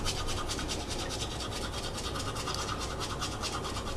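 Teeth being brushed with toothbrushes: fast, even scrubbing strokes close to the microphone.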